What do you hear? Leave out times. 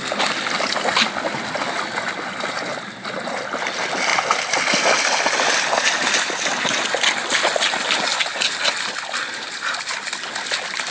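Dogs wading and swimming through shallow pond water, with continual splashing and sloshing.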